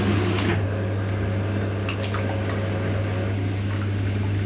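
Washing machine draining its rinse water through the drain hose into a plastic basin: water pouring and splashing, strongest in the first second, over a steady low hum.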